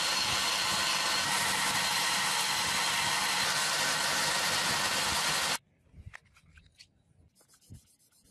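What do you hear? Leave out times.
Belt sander running with a small brass fitting pressed against the belt, grinding loudly and steadily.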